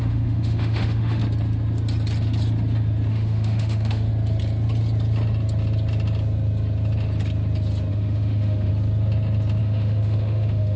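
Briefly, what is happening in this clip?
Small gasoline engine of a hydraulic wood splitter running steadily at constant speed, with a few faint knocks and rattles over it.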